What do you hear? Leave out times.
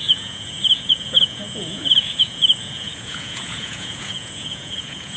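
Night insects calling.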